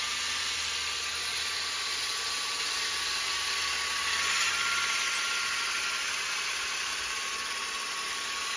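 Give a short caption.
Cordless drill spinning a cedar arrow shaft while 100-grit garnet sandpaper rubs along it with light pressure: a steady motor whine under the continuous hiss of sanding, smoothing the shaft round.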